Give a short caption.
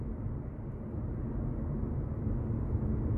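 Car driving through city streets: a continuous low rumble of engine and tyre noise that swells and eases.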